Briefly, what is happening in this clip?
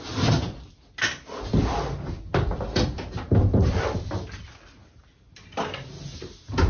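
Sheets of plasterboard being handled and set in place: irregular scrapes, rubs and knocks of the boards against the floor and wall.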